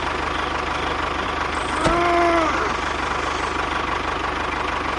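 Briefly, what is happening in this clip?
Tractor engine running steadily with a low, even chugging beat.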